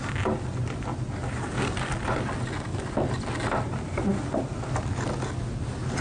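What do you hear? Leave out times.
Plastic accordion side filler panel of a window air conditioner being slid onto its mounting clips and worked into place: scattered light plastic clicks, scrapes and rustles.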